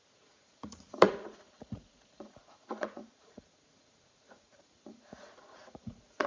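Light knocks and taps from gingerbread house pieces and a tube of icing being handled and pressed together on a tabletop, an irregular string of short sounds with the loudest about a second in.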